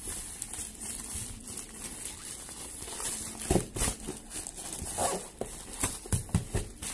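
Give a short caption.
Thin plastic mailer bag crinkling and crackling as it is torn and pulled off a cardboard watch box.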